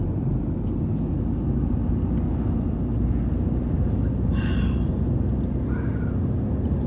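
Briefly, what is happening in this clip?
Steady low road and engine rumble inside a moving car's cabin at highway speed.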